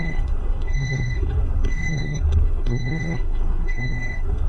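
Heavy rigid truck's reversing alarm beeping about once a second over the steady low drone of its diesel engine as the truck backs up.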